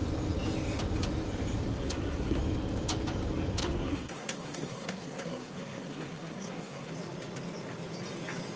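Rotisserie oven running with a steady low hum, and scattered sharp ticks and pops as the beef kebab roasts on the turning spit. The hum drops away about four seconds in.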